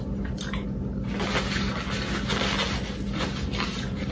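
Soft rustling of a paper towel being rubbed between the fingers as hands are wiped clean, a faint papery hiss that starts about a second in and fades near the end.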